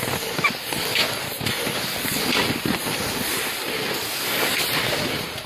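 Footsteps crunching in snow as someone walks along a snowy track, with a few sharper crunches about one, two and a half and nearly five seconds in.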